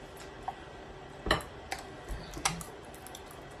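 Table clatter while eating a seafood boil: a few scattered sharp clicks and knocks, the loudest about one and a half seconds in.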